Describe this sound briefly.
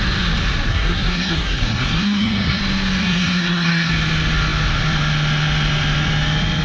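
1998 Suzuki GSX-R 600 SRAD's inline-four engine running under way, under heavy wind noise on the microphone.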